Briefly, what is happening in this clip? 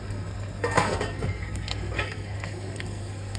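Chopped boiled-egg omelette mixture sizzling on a large flat griddle, with a metal slotted spatula scraping and tapping against the hot plate as it chops and spreads the egg.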